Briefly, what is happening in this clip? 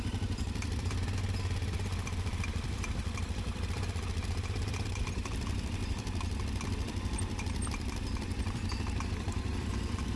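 Motorcycle engine running steadily at a low, even pitch while riding, with faint voices at times.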